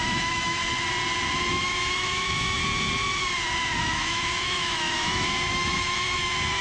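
GePRC CineLog 35 FPV cinewhoop drone's motors and ducted propellers, heard from the GoPro riding on it in flight: a loud, steady whine of several tones over a rumble, wavering and dipping slightly in pitch with the throttle, most noticeably about three and a half seconds in.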